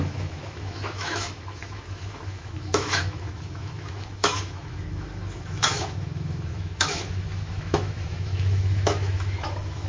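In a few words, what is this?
wok and spatula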